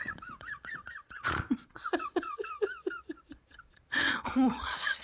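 A person laughing in quick runs of short, high-pitched bursts, with a break about three and a half seconds in before more laughter.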